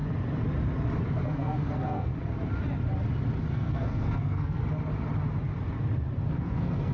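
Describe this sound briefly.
Large flatbed truck's engine running loudly and steadily close by as it pulls out into the road, with motorbikes passing in the traffic.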